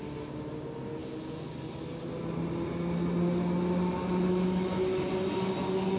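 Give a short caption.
Czech class 754 diesel-electric locomotive approaching and passing close by. Its engine drone grows steadily louder and edges up in pitch.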